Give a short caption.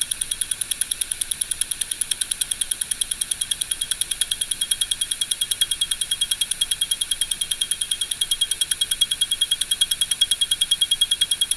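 Zenith El Primero 3600 automatic chronograph movement ticking.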